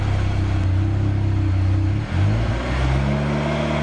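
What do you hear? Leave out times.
Volkswagen Mk1 Golf Cabriolet's four-cylinder petrol engine idling steadily.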